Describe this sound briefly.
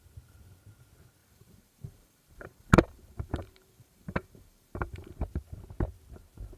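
Irregular knocks, bumps and a low rumble from handling the Samsung vacuum cleaner, heard from inside its dust compartment while the hose is pushed into the inlet; the motor is not running.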